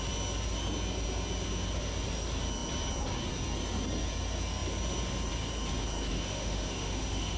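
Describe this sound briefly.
A small motor whines steadily over a low engine rumble.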